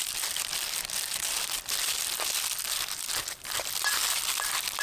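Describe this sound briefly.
Plastic-gloved hand mashing boiled potato and shredded chicken with a metal spoon in a stainless steel bowl: continuous crinkling of the plastic glove with soft squashing and spoon scrapes.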